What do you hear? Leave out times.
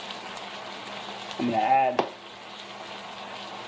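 Vegetables (onions, peppers and mushrooms) sizzling steadily as they fry in a pan.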